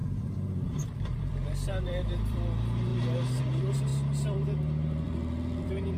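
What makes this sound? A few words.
car engine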